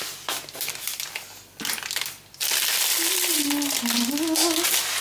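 Crinkly plastic Oreo biscuit packet being handled, crackling on and off and then continuously from about two and a half seconds in. A woman hums a tune over it in the second half.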